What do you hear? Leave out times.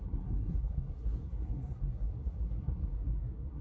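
Steady low rumble of road and engine noise inside a moving car's cabin, heard throughout without any marked change.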